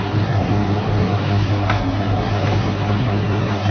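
A pleasure boat's engine running steadily: a low drone with a faint steady whine, over wind and water noise. The sound cuts out for a moment near the end.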